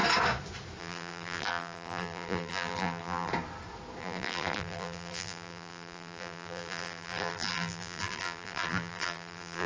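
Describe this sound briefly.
Irregular metal clanks, knocks and scrapes as a 10-litre steel jerry can and its metal fittings are handled.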